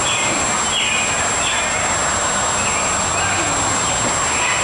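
Birds chirping: short high calls repeated every half second or so, thinning out after the first couple of seconds, over a steady outdoor hiss.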